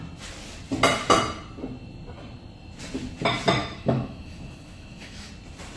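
Kitchen utensil clatter: a few sharp clinks and knocks of a utensil against a non-stick frying pan and then on a counter and plate, the loudest about a second in and another cluster about three seconds in.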